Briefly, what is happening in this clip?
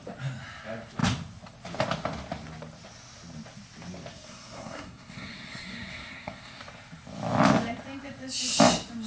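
Indistinct low voices and people moving in a small room, with several sudden bursts of noise and knocks.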